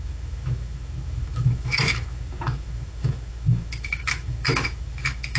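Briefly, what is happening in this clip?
Scattered light metallic clicks and taps as hands handle and adjust the compound rest and tool post of a 7x14 mini lathe.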